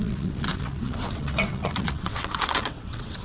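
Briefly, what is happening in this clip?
Plastic CD jewel cases clacking against one another as they are flipped through one by one in a plastic basket, with many sharp clicks throughout.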